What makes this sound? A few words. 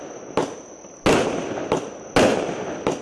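fireworks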